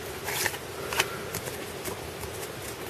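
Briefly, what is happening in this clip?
Paper trading cards being flipped and slid through the hands: a few faint, short swishes.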